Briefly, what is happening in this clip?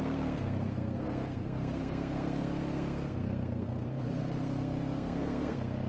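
1988 Honda NX650 Dominator's air-cooled single-cylinder engine through its stock exhaust, under way with the revs rising and falling again and again as the throttle is worked.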